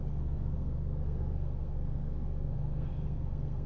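Steady low hum with a light hiss: constant background room noise, with no distinct sound event standing out.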